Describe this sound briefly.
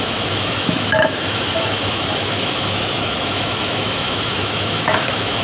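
Light knocks of pine boards being handled and set against the workbench.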